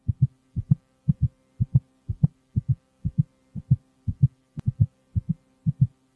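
Low, heartbeat-like thumping at about four thumps a second, many in close pairs, over a steady low hum.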